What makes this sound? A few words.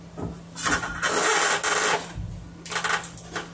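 cable handling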